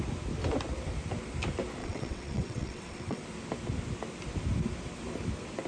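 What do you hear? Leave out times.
Hand screwdriver turning a screw into a plastic gel blaster's body, with handling rustle and scattered small plastic clicks and ticks.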